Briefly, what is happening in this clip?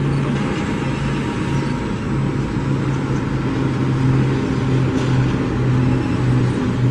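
Propeller drone of two twin-turboprop military transport aircraft flying over in formation.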